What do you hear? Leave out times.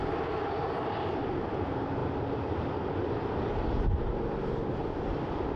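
Heavy diesel truck-and-trailer rigs running loud and steady on a hill road, their engine drone shifting in pitch as they pull away and climb.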